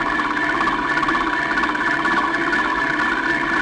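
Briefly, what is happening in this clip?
The small motor of a radio-controlled camera boat running with a steady whine in two pitches.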